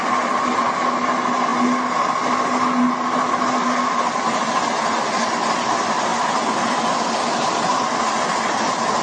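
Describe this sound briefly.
Ride-on live-steam 4-4-2 Atlantic scale locomotive and its riding cars running along the track: a loud, steady running noise with no pauses.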